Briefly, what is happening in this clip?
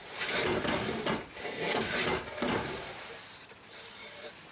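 Antique wooden plough plane cutting a groove along the edge of a board: its iron shaves the wood in a run of short strokes.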